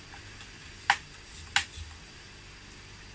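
Two light, sharp clicks about two-thirds of a second apart over a quiet room background: small handling knocks of balsa kit parts being glued.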